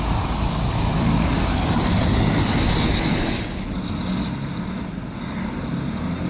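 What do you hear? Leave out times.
Heavy diesel dump trucks loaded with snow driving past one after another, engines running with steady road and tyre noise.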